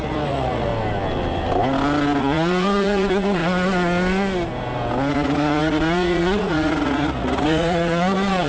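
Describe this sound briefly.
A 2019 KTM 150 SX's single-cylinder two-stroke engine at full riding load, revving up through the gears and backing off again in repeated waves.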